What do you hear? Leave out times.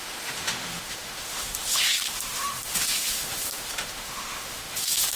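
Water poured onto the flat, freshly sawn face of a pine log, splashing and trickling over the wood. It comes in short pours.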